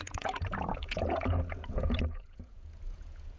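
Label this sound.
water splashing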